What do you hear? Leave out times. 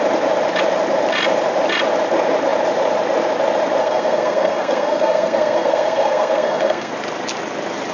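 Small electric gear motors of a toy radio-controlled excavator whining steadily as it swings its boom and crawls on its tracks, with clicks and rattles from the plastic tracks and parts.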